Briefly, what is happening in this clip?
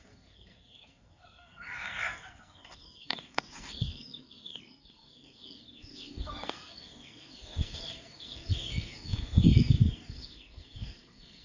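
Small birds chirping over and over.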